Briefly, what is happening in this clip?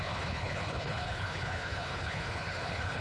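The CFM56-7B jet engines of a Boeing 737-800 running at low thrust as the airliner taxis onto the runway: a steady whine and rush that slowly grows louder.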